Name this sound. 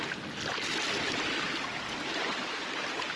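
waves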